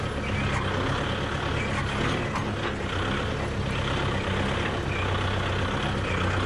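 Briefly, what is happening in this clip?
Kubota MU5501 tractor's four-cylinder diesel engine running steadily while the tractor is driven over rough ground, heard from the driver's seat, with a few brief knocks along the way.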